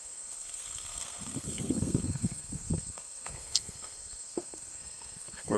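A glass jar of water and seed being handled and set down on a wooden board: a stretch of rough handling noise about two seconds in, then a few light clicks and knocks. Crickets chirr steadily in the background.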